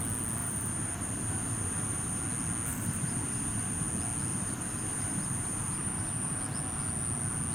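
Outdoor rural ambience: a steady low rumble with a continuous high-pitched insect whine and a few faint bird chirps.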